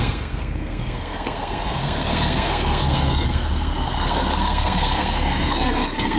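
A diesel city transit bus's engine running with a steady low rumble as the bus drives past and slows for a stop, among light traffic.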